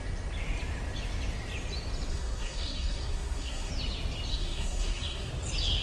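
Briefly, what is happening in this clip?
Bushland ambience: many small birds chirp and call throughout over a low steady rumble. Three louder rushes of noise come through.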